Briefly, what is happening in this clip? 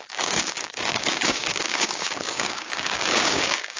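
Clear plastic packaging crinkling and rustling as a folded suit is pulled out of it by hand.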